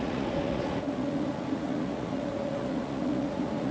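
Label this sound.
jet engine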